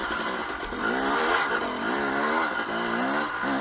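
2007 KTM 250 XC-W two-stroke enduro engine under way, its pitch rising and falling several times as the throttle is opened and closed.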